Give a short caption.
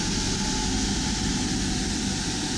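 Automatic carpet scrubbing-washing machine running, its rotary disc brushes turning over the carpet with a steady low hum.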